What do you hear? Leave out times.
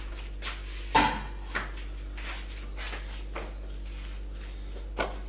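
A few scattered knocks and clatters of a kitchen drawer and utensils as a knife is fetched.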